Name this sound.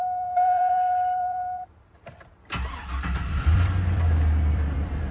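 pickup truck engine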